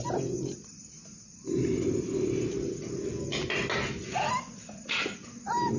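A puppy whimpering in short, high, arching whines in the second half, with a few sharp taps or clicks among them.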